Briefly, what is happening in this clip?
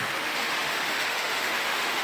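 Floodwater flowing steadily over fields and a road, an even rushing hiss.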